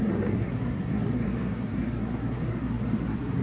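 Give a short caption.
A South Shore Line electric commuter train running along, heard from inside the car as a steady rumble of wheels and running gear.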